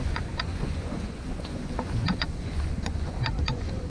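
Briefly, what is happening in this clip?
Wind rumbling on an action-camera microphone.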